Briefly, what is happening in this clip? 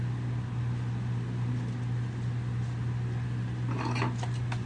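Steady low mechanical hum.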